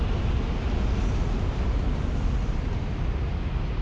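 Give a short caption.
Shinkansen bullet train running past on a viaduct: a steady rushing roar that slowly fades as the train draws away, with a heavy low rumble of wind on the microphone.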